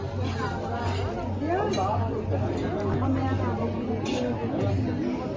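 Chatter of a small crowd: several people talking at once, their voices overlapping so that no single speaker stands out.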